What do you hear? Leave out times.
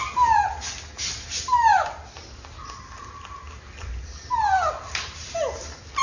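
Baby macaques calling.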